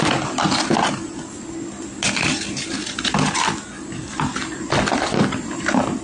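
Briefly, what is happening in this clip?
Paper leaflets, a cardboard box and plastic packaging being handled during an unboxing.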